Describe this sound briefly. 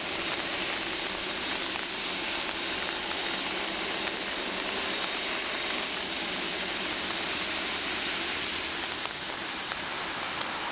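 Steady rain mixed with the jet engines of Boeing 747 freighters.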